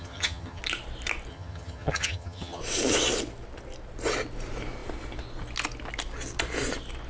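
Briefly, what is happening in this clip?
Close-miked chewing and biting of saucy braised pork belly: wet mouth clicks and smacks, with a few louder bites scattered through.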